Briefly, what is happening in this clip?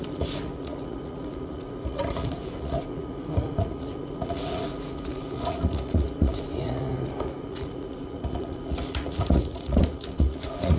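Bamboo sushi mat being rolled and pressed around a kimbap roll on a wooden cutting board: irregular soft taps and clicks of the slats against the board, with a few sharper knocks.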